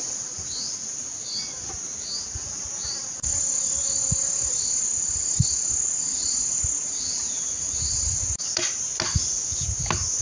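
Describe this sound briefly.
A steady high drone of insects runs throughout.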